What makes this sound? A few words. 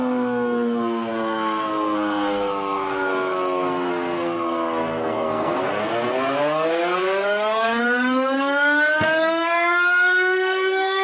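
siren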